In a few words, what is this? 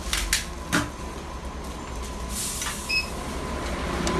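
traffic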